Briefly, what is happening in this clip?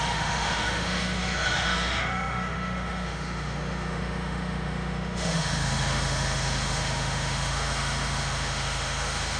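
A Baker Blue Streak portable band sawmill's engine runs steadily.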